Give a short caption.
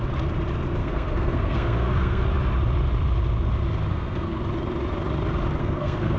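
Suzuki FZ50 moped's 49 cc two-stroke single-cylinder engine running steadily while riding along a dirt road, its note shifting slightly a few times, mixed with wind and road noise.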